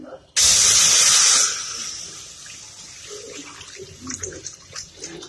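Milk pouring from a steel bowl into an empty metal kadhai: a loud splashing hiss starts suddenly about half a second in, then after about a second settles into a much quieter steady pour as the milk pools in the pan.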